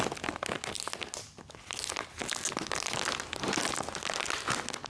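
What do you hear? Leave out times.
Plastic snack bags crinkling and rustling as they are handled and pulled at, with tearing of the packaging.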